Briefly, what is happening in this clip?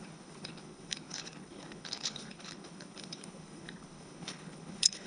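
Climbing gear and clothing scraping and rustling against granite, with scattered small clicks of hardware.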